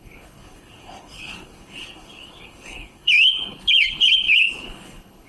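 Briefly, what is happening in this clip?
Caged silver-eared mesia singing: several loud bursts of quick, sliding whistled notes, one a rapid run of high notes, with single sharp chirps between the bursts.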